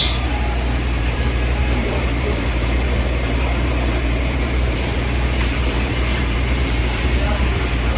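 Busy shop ambience: a steady low hum under a faint murmur of distant voices, with a brief high chirp right at the start.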